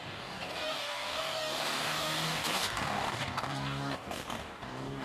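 Rally car engine running hard as the car approaches and passes close by, loudest about halfway through, with its note breaking off and restarting several times as it shifts gears, over the rush of tyres on the stage.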